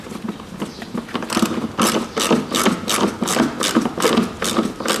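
A hand ratchet clicks in a steady run of sharp clicks, about three a second, getting louder about one and a half seconds in, as a fastener on the air-intake duct is tightened.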